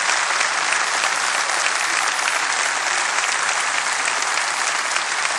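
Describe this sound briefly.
Large hall audience applauding steadily, a dense, sustained round of clapping.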